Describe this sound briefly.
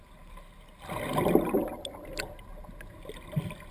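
Underwater sound heard through a GoPro's waterproof housing: a muffled rush of water with frequent soft knocks, and several louder swells of rushing, bubbling water.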